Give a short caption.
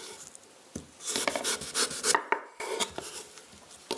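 Chef's knife slicing raw sweet potatoes on a wooden cutting board: crisp cutting strokes through the firm flesh and the blade meeting the board.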